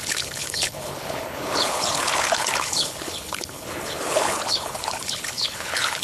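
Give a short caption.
Hands scooping and squeezing wet powdered charcoal in a basin of water, the slurry pouring and trickling back in with sloshing and many small wet clicks.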